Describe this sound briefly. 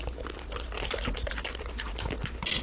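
Close-miked biting, crunching and chewing of a spicy, sauce-coated fried chicken lollipop, with a fork clicking on the plate.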